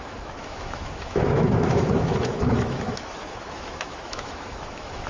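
Steady rain falling, with scattered single drops ticking. About one and a half seconds in, a thunderclap breaks in suddenly and rumbles for nearly two seconds before fading back into the rain.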